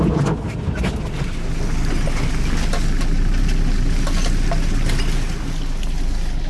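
Off-road 4x4 driving along a forest track: a steady low engine and drivetrain rumble, with scattered short knocks and clicks as it goes over the rough ground.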